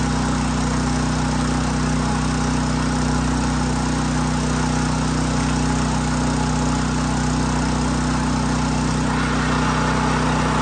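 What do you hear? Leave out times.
Rail bike travelling along the track, giving a steady, unbroken mechanical drone.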